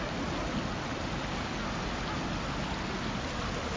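Fast white water rushing steadily down a concrete chute below a river weir.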